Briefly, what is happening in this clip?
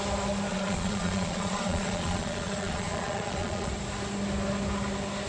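Sikorsky-Boeing SB>1 Defiant compound helicopter in flight, its coaxial rotors and tail pusher propeller making a steady drone with a strong low hum.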